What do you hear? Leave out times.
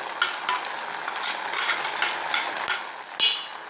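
Steel spoon scraping and stirring in a steel pot of wet, chunky jackfruit pieces and seeds: a run of scrapes and light clinks.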